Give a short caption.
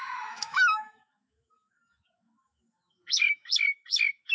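Hill myna calling.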